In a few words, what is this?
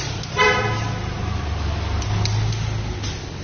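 car horn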